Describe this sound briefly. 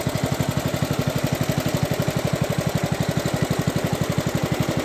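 The 7 hp Kohler single-cylinder engine of a 1969 International Cub Cadet Model 72 garden tractor running steadily, with a rapid, even beat.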